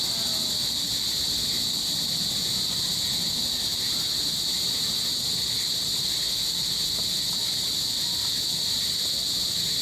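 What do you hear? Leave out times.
Chorus of crickets and other insects: a steady high-pitched shrill that never pauses, over faint low background noise.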